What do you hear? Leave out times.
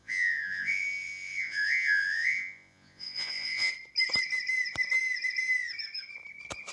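A small handheld mouth whistle blown in short phrases of clear notes that step up and down between a few pitches.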